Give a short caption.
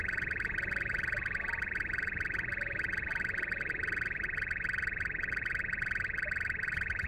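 Uniden R3 radar detector sounding its Ka-band alert: a fast, steady pulsing tone that runs without a break, the sign that it is locked onto police Ka radar ahead. Road rumble inside the car's cabin lies underneath.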